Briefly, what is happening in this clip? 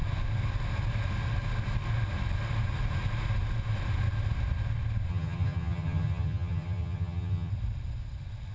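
Mercedes-Benz C280 engine and road noise heard from inside the cabin while the car is driven hard on track.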